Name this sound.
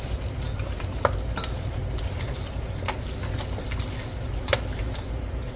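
kitchen sounds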